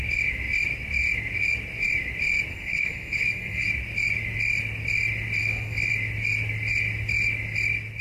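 Cricket chirping steadily, about two chirps a second, then cutting off suddenly near the end.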